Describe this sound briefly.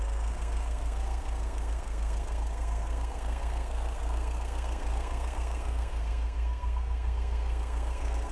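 An MGB's 1.8-litre B-series four-cylinder engine idling steadily with its air cleaners off, its twin SU carburettors just set for mixture and balance so that both sound the same.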